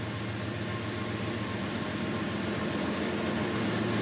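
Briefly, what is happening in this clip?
Freight trains behind Norfolk Southern diesel locomotives.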